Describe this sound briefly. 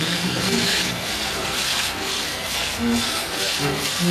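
Pyrotechnic castle (castillo) tower burning: a loud, steady hiss and crackle of spark fountains.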